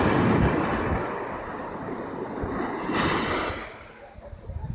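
Small waves breaking and washing up a sandy shore: a steady rush of surf, with a louder hissing surge of foam about three seconds in that then dies away.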